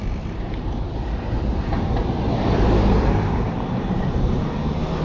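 Wind rushing over the microphone and road rumble from a road bike being ridden, a steady low rumble that swells a little about halfway through.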